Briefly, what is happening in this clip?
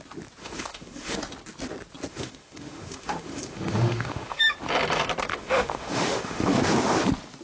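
Footsteps and scuffing with rustling of clothes and a backpack as a person walks over a littered floor and through a doorway.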